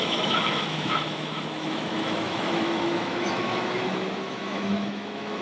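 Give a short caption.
Steady background noise of a crowded exhibition hall, mixed with a faint low engine-like drone that drifts slightly in pitch from radio-controlled model trucks driving on the layout.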